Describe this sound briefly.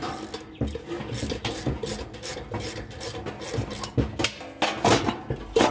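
Hand tools working a furnace blower wheel off its motor shaft: a wrench clicking and metal knocking and rattling against the sheet-metal wheel and housing.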